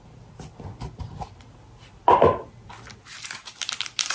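Small cardboard jewellery box being handled and opened: one sharp knock about two seconds in, then a run of light taps and scrapes of cardboard near the end.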